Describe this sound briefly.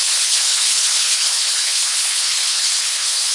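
Wind blowing through tree leaves.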